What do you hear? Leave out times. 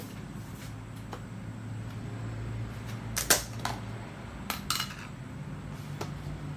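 A steady low hum with a few sharp clicks.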